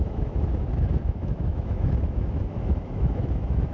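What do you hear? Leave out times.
Wind noise on the microphone of a KTM 990 SMT motorcycle on the move, a steady low rush with the bike's V-twin engine running underneath.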